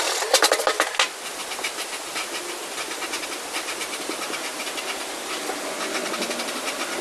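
Pencil eraser rubbing on paper, sped up, at the start. About half a second in there is a quick run of sharp clicks. After that a Sharpie marker scratches faintly on paper as it fills in black areas.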